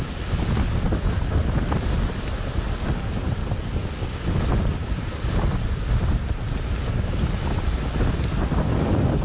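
Wind buffeting the microphone of a paraglider pilot's camera: a loud, gusting low rumble of rushing air.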